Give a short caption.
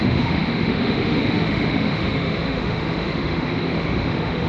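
Dump truck engine running close by, a steady rumble throughout.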